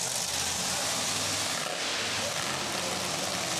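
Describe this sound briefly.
Monster truck engines running loud and revving hard.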